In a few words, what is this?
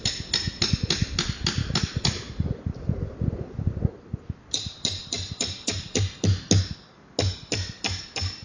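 hammer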